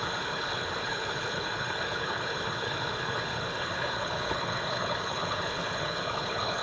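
Steady, unbroken high whine and hiss of the 2K12 Kub launcher's gas-turbine power unit running, driving its 30 kW generator while the missile launcher turns.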